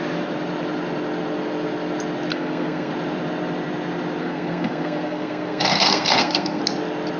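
Metal binder clips rattling and clinking in a plastic tub as a handful is grabbed, a short clattering burst about five and a half seconds in. A steady low hum runs underneath throughout.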